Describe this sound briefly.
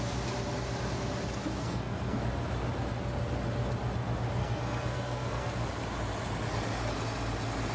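Transit mixer truck's diesel engine running steadily while it turns the drum to discharge concrete down the chute into a concrete pump's hopper.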